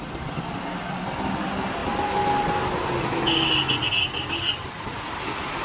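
Tata truck's diesel engine running with a steady low rumble, and a short run of high beeps about three seconds in.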